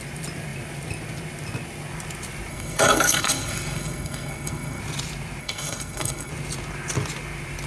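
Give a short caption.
Kitchen work clatter.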